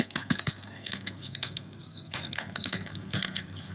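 Typing on a computer keyboard: short irregular runs of key clicks with brief pauses between them.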